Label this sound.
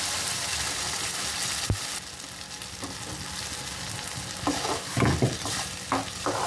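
frying pan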